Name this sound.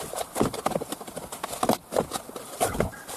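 door trim panel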